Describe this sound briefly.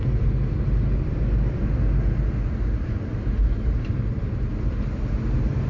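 Steady low rumble of a car driving, with engine and tyre noise on a damp road heard from inside the cabin.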